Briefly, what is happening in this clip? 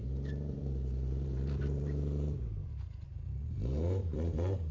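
Toyota Cressida's swapped-in 1JZ straight-six engine running.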